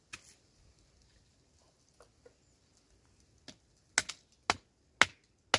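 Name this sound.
chopping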